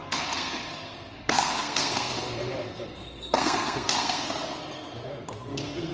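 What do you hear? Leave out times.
Frontenis rally.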